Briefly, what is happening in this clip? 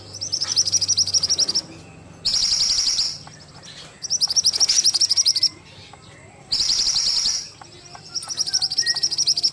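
A mantenan songbird singing.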